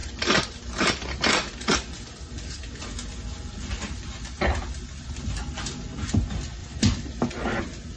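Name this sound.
pepper shaker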